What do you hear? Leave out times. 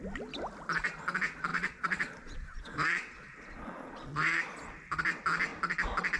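Duck quacking.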